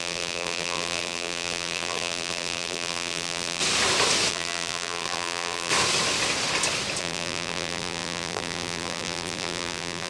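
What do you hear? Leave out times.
Crushed-rock ballast pouring from an overhead quarry loading bin into a steel hopper wagon: a steady rushing hiss.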